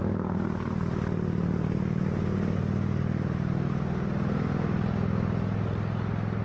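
A loud, steady engine drone with a low humming note under it, which cuts off suddenly at the very end.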